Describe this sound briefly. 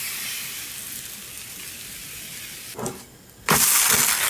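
A thin pancake sizzling in a frying pan.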